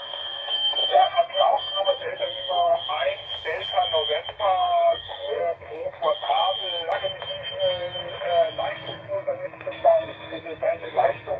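A distant amateur station's voice received on the uSDX QRP transceiver and heard through its small speaker: thin, band-limited speech over hiss. A steady high tone sits under the speech through the first half, and a steady low tone joins it in the second half.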